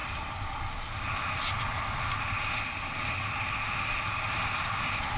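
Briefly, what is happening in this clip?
Steady wind rushing over a helmet-mounted GoPro's microphone on a bicycle descending fast, mixed with the hiss of tyres on asphalt.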